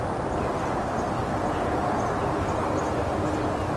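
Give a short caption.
Steady outdoor background noise with faint, scattered high chirps of small birds.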